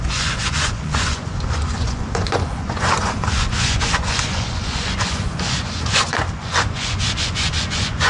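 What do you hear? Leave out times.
Hand cleaning of a gearbox part: a rag and gloved hands rubbing and scraping at it, with scattered light clicks and knocks.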